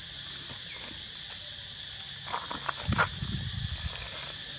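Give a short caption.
Steady high-pitched chorus of insects shrilling outdoors.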